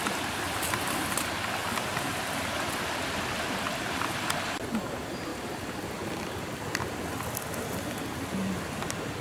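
Steady hiss of running water from a flowing river, a little quieter from about four and a half seconds in, with a few faint ticks.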